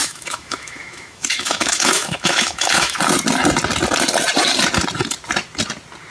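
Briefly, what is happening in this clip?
A foil NBA Hoops trading-card pack being torn open and crinkled by hand as the cards are pulled out.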